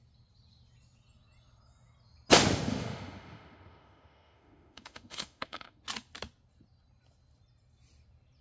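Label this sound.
rifle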